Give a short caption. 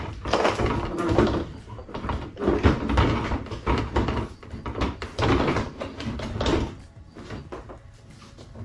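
Plastic rear bumper cover of a 2022 Subaru WRX being handled and fitted back onto the car.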